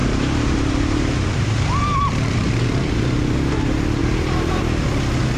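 ATV engine running steadily while being ridden, with a brief high-pitched sound about one and a half seconds in.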